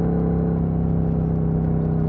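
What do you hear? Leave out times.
Yamaha YZF-R7's 689 cc parallel-twin engine through an Akrapovic full carbon racing exhaust with the dB killer removed, running at a steady pitch while the bike cruises.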